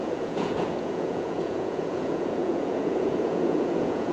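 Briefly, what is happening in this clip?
R62 subway car running at speed through a tunnel, heard from inside the car: a steady roar of wheels and running gear on the rails.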